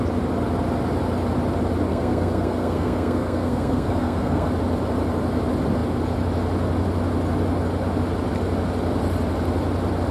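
Steady low drone of an idling engine, with an unchanging hum and no sudden events.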